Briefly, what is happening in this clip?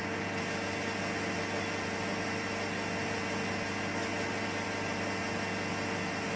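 Metal lathe running at a steady speed, its spindle and four-jaw chuck turning with an even machine hum made of several steady tones, with no change in speed.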